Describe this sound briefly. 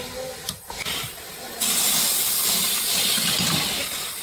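A steady hiss.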